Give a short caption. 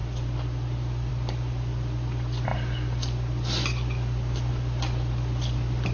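Eating sounds: metal chopsticks clicking against a ceramic plate while picking up a pan-fried dumpling, with mouth-full chewing, over a steady low electrical hum.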